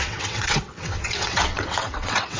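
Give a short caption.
Scissors snipping parchment (baking) paper around a tart tin, with faint paper rustling and scattered small clicks.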